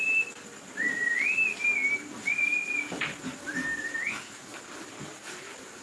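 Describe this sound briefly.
A person whistling a tune: short held notes joined by upward slides.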